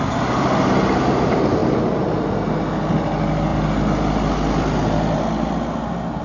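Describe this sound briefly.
Fire engines and other emergency vehicles pulling away and driving past, their diesel engines running.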